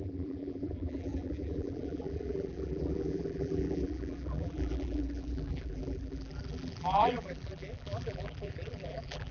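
Kawasaki Ninja H2 inline-four motorcycle engine running at low revs with a steady note as the bike rides back slowly, getting louder and then dropping off about six seconds in.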